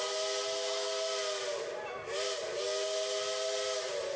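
A steam locomotive's chime whistle blows two long blasts, a chord of several notes over a rush of steam hiss. The pitch dips briefly in the short break between the blasts.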